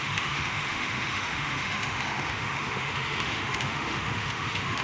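Steady, even outdoor background hiss, with a few faint scattered ticks.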